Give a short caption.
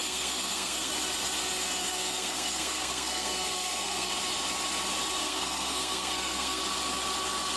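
American Model #1 sawmill running: its large circular head saw cutting through a log on the carriage, making a loud, steady mechanical din with faint whining tones that drift slightly in pitch.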